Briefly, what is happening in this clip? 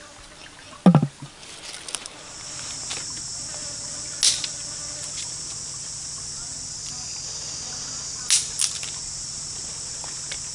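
Small stick fire crackling.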